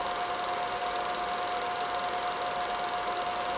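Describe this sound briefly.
Film projector running: a steady mechanical rattle with a constant whine, unchanged throughout.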